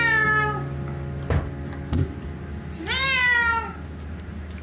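Domestic cat meowing twice, about three seconds apart, each call rising then falling in pitch. Two sharp clicks sound between the meows.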